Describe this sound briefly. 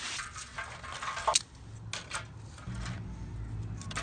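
Sticks and a metal grate being handled at a steel fire pit while kindling is set up: scattered clinks, clatters and knocks.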